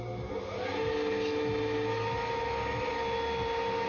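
Homemade hydraulic system of a Liebherr 954 RC excavator: the pump goes from a low hum to a louder steady whine about a second in, as the boom and grapple arm move under load. The whine cuts off near the end.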